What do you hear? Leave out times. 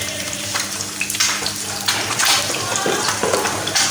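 Two eggs frying in desi ghee in a pan, sizzling and crackling with constant fine spits and pops.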